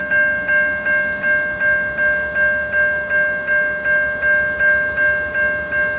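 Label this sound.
crossing bell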